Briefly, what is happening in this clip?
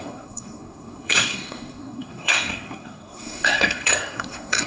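Metal cutlery clinking and scraping against plates and bowls during a meal.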